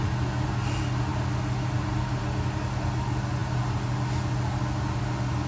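Pet drying cabinet's blower running: a steady low hum with an even rush of air, drying a wet puppy's fur.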